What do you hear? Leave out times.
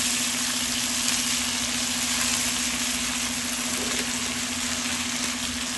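Food frying in hot oil in a pan, a steady sizzle.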